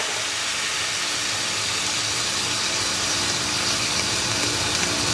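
Stock and water hissing and sizzling steadily in a hot skillet, deglazing the pan drippings.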